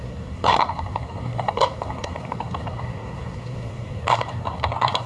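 Onion pieces dropped into the clear plastic bowl of a pull-cord vegetable chopper, knocking against the bowl and its steel blades: a knock with a short rattle about a second in, another shortly after, and a few more near the end.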